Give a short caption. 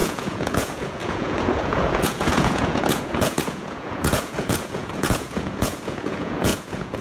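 Zena 144-shot firework cakebox firing.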